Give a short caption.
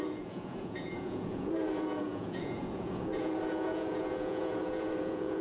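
Diesel locomotive's multi-chime air horn sounding a chord for a grade crossing.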